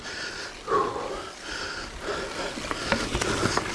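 Heavy breathing of an exhausted mountain-bike rider on a hard climb, with sharp clicks and rattles from the bike on the trail in the last second or so.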